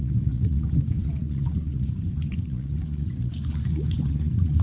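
Distant Falcon 9 rocket, its nine first-stage Merlin engines heard as a low, continuous rumble after the launch, growing a little louder near the end.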